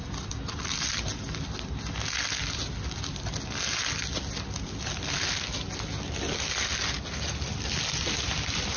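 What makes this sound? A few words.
slime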